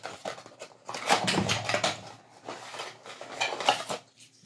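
Cardboard phone box and its inner tray being handled and slid apart: irregular scraping and rustling of cardboard, busiest about a second in and again near the end.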